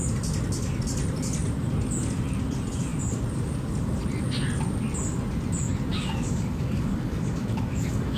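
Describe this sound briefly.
Hummingbirds chipping at a nectar feeder: many short, high chips in quick, irregular runs.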